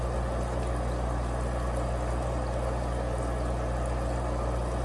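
Steady low hum under an even hiss, with no distinct events.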